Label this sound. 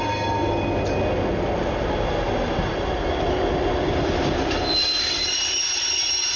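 train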